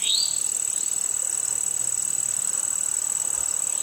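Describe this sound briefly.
Evening insect chorus: a steady high-pitched drone.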